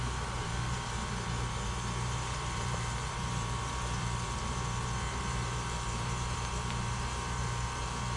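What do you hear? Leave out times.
2012 Goodman 2-ton heat pump outdoor unit running steadily: a low, even hum with a faint constant higher tone above it.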